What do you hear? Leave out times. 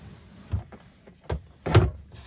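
Dull thumps and knocks as a padded vinyl boat-seat backrest is pushed and seated onto its mounting bolts, several in a row.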